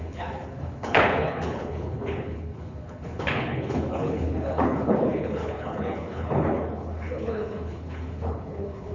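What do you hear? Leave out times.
Pool balls clicking: a cue tip striking the cue ball and balls knocking together.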